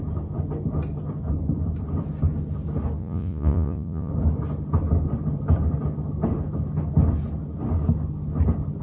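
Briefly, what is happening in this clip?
Miele W1 front-loading washing machine tumbling a wash load: the drum motor hums steadily while wet laundry slaps and water splashes inside the drum, with many small knocks.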